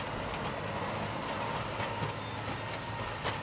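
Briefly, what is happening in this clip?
New Holland T7060 tractor's six-cylinder diesel running steadily under load, pulling a New Holland D1210 large square baler that is baling straw.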